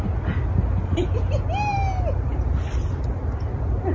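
Wind rumbling on the microphone, with one short hoot-like call that rises, holds and falls about one and a half seconds in.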